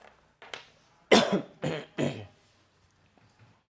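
A person coughing three times in quick succession, a little over a second in.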